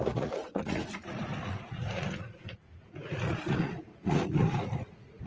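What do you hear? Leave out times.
Plastic toy vehicles pushed by hand across a wooden tabletop, their wheels rumbling in a series of short, uneven pushes.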